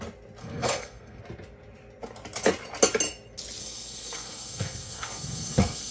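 Kitchenware clinking and knocking: several sharp knocks of a bowl and utensils, the loudest about five seconds in. From about three seconds in there is a steady hiss of margarine sizzling in the frying pan.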